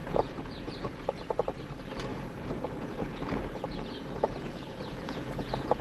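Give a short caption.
An e-bike rolling along a dirt singletrack, with the rattling and irregular clicks and knocks of the bike over trail bumps and the steady rush of tyre noise. Birds chirp in the background in short, quick, falling notes.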